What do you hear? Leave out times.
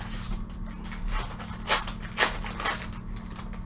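Football trading cards being handled and flipped through by hand: a handful of short swishes and slaps of card stock, with some plastic wrapper crinkle.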